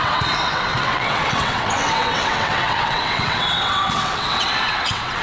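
Din of a large indoor volleyball tournament hall: background chatter with volleyballs being hit and bouncing on the courts, and a sharp hit about four and a half seconds in.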